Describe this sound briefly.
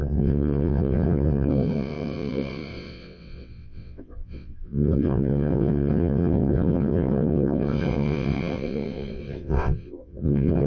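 A scuba diver breathing through a regulator, heard through an underwater camera.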